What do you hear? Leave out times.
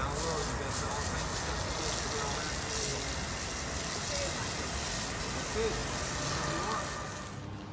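Water from a hose spraying and splattering onto wet concrete: a steady hiss with crackling spatter, under faint distant voices.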